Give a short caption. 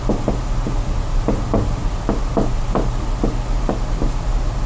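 Dry-erase marker writing on a whiteboard: a run of faint, irregular taps and short scratches as each stroke is drawn.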